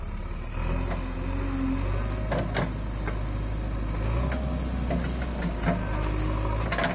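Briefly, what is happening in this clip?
JCB 3DX backhoe loader's diesel engine running under load, its pitch rising and falling in steps as the backhoe arm works, with scattered sharp knocks and clanks.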